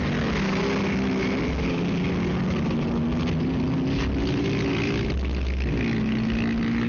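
Engines of several off-road vehicles running and revving at close range, their pitches drifting up and down, over a thick rushing noise; one engine settles to a steady note a little after five and a half seconds in.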